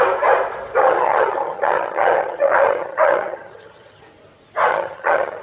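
Dog barking repeatedly, about two barks a second, then a pause of over a second before two more barks near the end.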